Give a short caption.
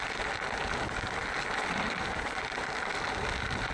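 Bicycle tyres rolling over a rough, unpaved path, a steady crackly noise with many small ticks and clicks.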